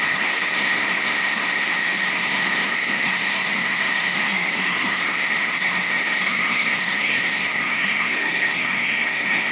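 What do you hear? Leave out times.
Large horizontal band sawmill cutting lengthwise through a squared log: a steady, loud, high whine of the blade in the wood.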